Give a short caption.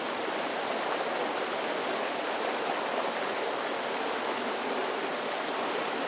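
Shallow rocky stream flowing and splashing over small stones and low cascades, a steady, even water sound.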